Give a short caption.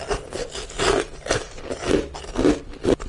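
Shaved ice being bitten and chewed close to the microphone: a run of sharp, irregular crunches.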